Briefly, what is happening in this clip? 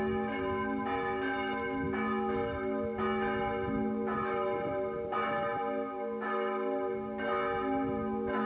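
Steel church bells ringing in a steady peal.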